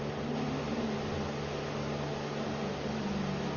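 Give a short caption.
Steady hum of a small electric motor, running evenly with a few steady low tones in it.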